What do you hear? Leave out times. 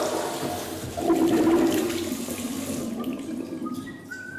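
A toilet flushing.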